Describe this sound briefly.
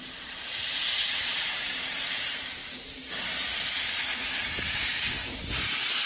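Steam locomotive Lilly Belle, a Baldwin-built 2-6-0, blowing off steam from its open cylinder cocks as it starts away from the station. The hissing comes in surges.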